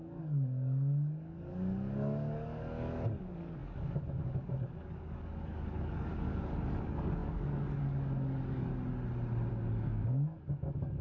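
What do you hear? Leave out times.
BMW M340i's turbocharged 3.0-litre inline-six, straight-piped from the cat back with the muffler deleted, heard inside the cabin as the car accelerates.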